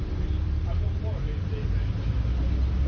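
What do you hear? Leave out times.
Cabin noise of a Volvo B5LH hybrid double-decker bus on the move: a steady low rumble of drivetrain and road, with indistinct voices in the background.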